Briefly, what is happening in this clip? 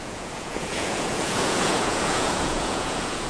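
Ocean surf breaking on a beach, with wind rushing over the microphone.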